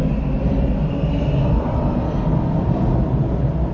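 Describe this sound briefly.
Subway train running in the station.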